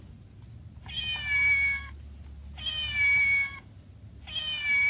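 A recorded cat meow played from a children's sound book's button three times, each meow about a second long with a slightly falling pitch, and all three identical.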